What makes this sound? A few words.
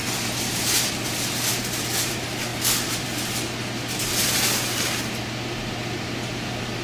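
aluminium foil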